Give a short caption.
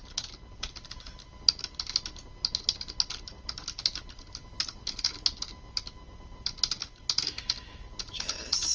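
Typing on a computer keyboard: irregular runs of quick keystrokes with a few short pauses, over a low steady hum.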